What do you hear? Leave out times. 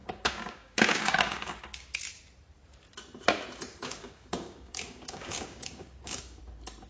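Hands handling small parts and tools in the plastic under-seat compartment of a Peugeot Vivacity scooter: irregular clicks, taps and light clatter.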